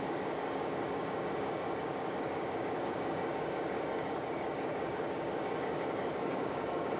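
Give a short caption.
Diesel locomotive running steadily as it rolls along the track, its engine noise mixed with the wheels on the rails, heard from right beside the hood.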